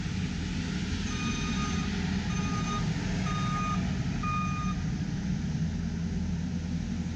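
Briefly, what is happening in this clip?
New Holland L228 skid steer loader's diesel engine running steadily.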